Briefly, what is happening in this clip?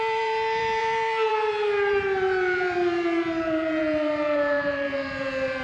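Sterling Model M three-phase outdoor warning siren sounding the attack signal, very loud.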